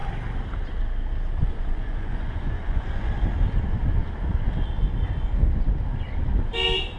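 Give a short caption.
Low, steady rumble of a vehicle driving slowly along a street, heard at an open side window.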